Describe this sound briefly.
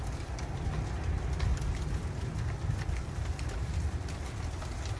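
Gusty wind rumbling on the microphone during a thunderstorm.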